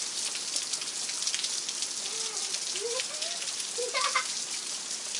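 Heavy rain falling steadily: a dense, even wash of noise with many individual drops ticking on wet concrete and puddles.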